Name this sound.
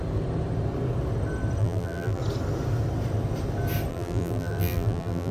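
spray bottle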